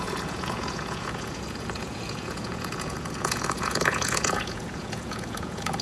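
Hot mulberry-leaf tea pouring in a thin stream from a metal pot into a glass measuring cup: a faint, steady trickle and splash of liquid.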